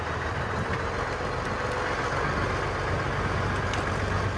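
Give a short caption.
Truck engine running steadily with a constant low hum, without revving up or down.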